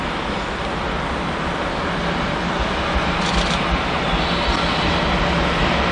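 Freight train running through with a steady low rumble that grows slowly louder. A short rising run of chime notes starts right at the end.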